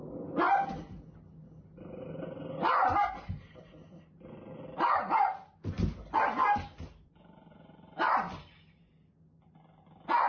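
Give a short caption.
Dogs barking at each other.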